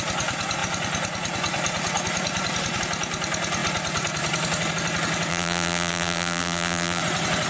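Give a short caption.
Two-wheel hand tractor's single-cylinder diesel engine running steadily under load as its cage wheels till a flooded rice paddy.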